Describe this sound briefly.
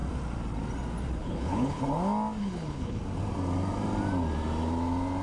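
Kawasaki Ninja ZX-10R's inline-four engine pulling away from a stop.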